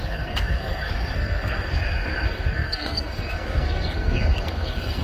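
Wind rumbling on the microphone over the distant sound of a large rail yard, with faint steady high squeals and a few short high bird chirps.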